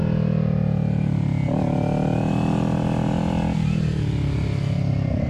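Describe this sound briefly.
2020 Kawasaki Ninja 400's parallel-twin engine at track riding speed. The engine pitch climbs under throttle and falls off several times, with sudden drops at gear changes.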